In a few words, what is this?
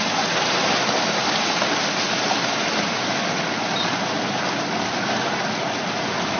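pouring water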